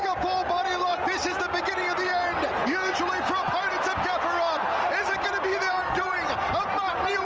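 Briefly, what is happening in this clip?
Arena crowd of many voices yelling and cheering steadily at an MMA fight, with frequent sharp slaps or knocks scattered through.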